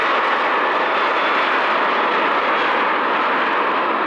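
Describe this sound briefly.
Boeing 737-800's two CFM56-7B jet engines at takeoff power: loud jet noise.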